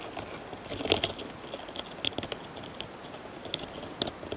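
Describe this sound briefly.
Close-recorded crackling and scratching from a mating pair of Karakane hanakamikiri longhorn beetles (Gaurotes doris) on a flower cluster: irregular soft clicks and scrapes.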